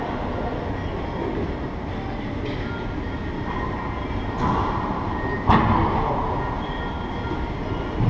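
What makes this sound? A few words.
racquetball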